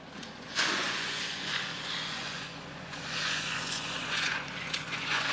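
Pelleted lime pouring from a bag into the plastic hopper of a broadcast spreader, a rushing hiss that starts about half a second in after a knock, with a tractor engine idling steadily underneath.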